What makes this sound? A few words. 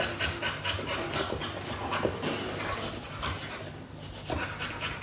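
dog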